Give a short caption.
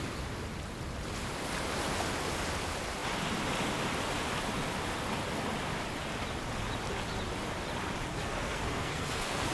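Sea waves washing onto a beach.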